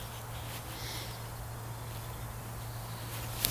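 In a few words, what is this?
ambience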